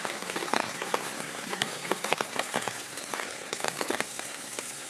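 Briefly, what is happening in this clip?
Rain pattering steadily on dry leaves, a dense, even fizz of countless small ticks.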